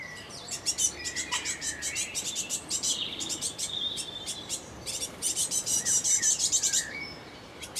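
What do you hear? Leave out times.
Fledgling great tit begging for food.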